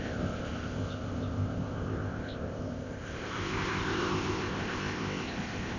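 Street traffic: a motor vehicle's engine running close by, a steady low rumble that grows louder about three seconds in.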